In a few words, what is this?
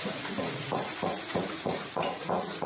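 frying food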